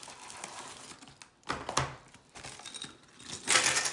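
Hands rummaging in a paper mailer and pulling out a small plastic bag of metal pins: soft rustling, a few sharp knocks about halfway, then a loud crinkle with a metallic clink near the end.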